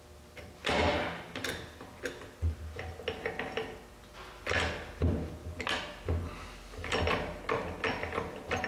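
Shift mechanism of an open 2015 Polaris Scrambler 1000 transmission being worked through its gears by hand: a series of sharp metallic clicks and clunks as it drops into each position. The loudest comes about half a second in, and a quicker run of clicks follows near the end.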